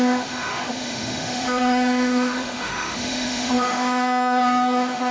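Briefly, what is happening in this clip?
Computer-controlled wood-carving machine cutting a wooden door panel.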